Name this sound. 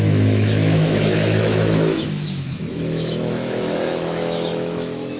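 vehicle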